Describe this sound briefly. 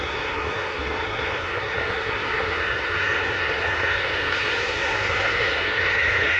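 Tu-22M3 bombers' NK-25 turbofan jet engines running at taxi power: a loud, steady roar with a high whine.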